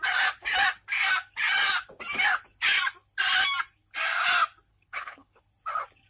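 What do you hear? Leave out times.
A kampung chicken squawking in alarm as it is grabbed and held by hand.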